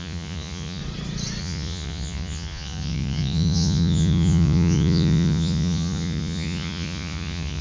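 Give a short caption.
Many songbirds singing and chirping over one another, a dense mix of short whistles, trills and chirps.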